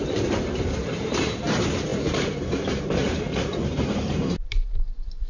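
Loud clattering background noise at an outdoor stall, with a heavier knock about once a second, cut off abruptly about four and a half seconds in and giving way to quiet room tone with a low hum.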